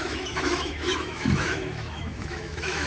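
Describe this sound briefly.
Hand milking.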